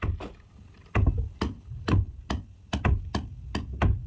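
Repeated hammer blows on wood, about three strikes a second, with a short pause just after the start, as a wooden fishing boat's hold and cabin timbers are knocked apart.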